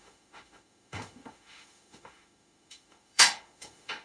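A few scattered knocks and clicks of someone moving about and handling things, with one sharp knock about three and a half seconds in.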